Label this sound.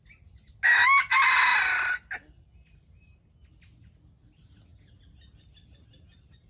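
rooster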